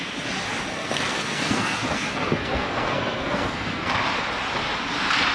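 Ice hockey skates scraping and carving across a rink's ice, with a few sharp knocks near the start and two louder bursts of scraping about three and a half and five seconds in.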